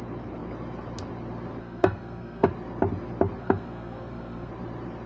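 Five quick light taps of a hard object on a hard surface, about half a second apart, over a steady low hum.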